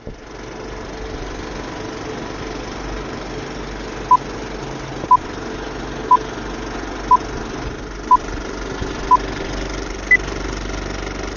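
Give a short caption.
Film projector running with a steady clatter and film crackle, starting with a sharp click. Over it, a film countdown leader beeps.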